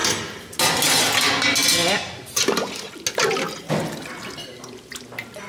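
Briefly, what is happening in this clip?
A metal ladle scooping and stirring thick tomato soup in a steel stockpot: liquid sloshing, with sharp clinks of the ladle against the pot.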